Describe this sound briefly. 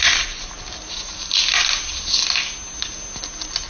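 Meringues crackling and crumbling as they are crushed by hand into whipped cream.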